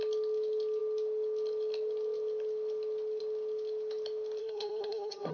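A singing bowl ringing out in a long, steady, slowly fading tone with a gentle pulse, over scattered light crackles of a campfire. Just before the end another, deeper bowl is struck and starts to ring.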